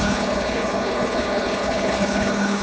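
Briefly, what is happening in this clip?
Techno HDS CNC router spindle milling an aluminum plate: a steady machining whine made of several held tones.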